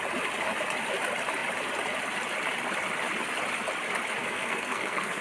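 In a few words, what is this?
stream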